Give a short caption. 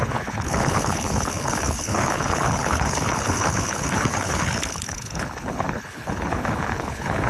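Ride on a Specialized Turbo Vado electric bike: tyre noise on concrete mixed with wind buffeting the microphone, throughout. A faint, high, steady whine comes and goes a few times.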